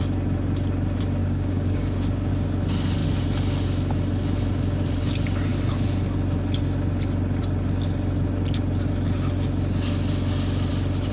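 Steady low hum of a van running, heard inside the cabin, with small clicks and rustles of eating by hand in a plastic glove and chewing.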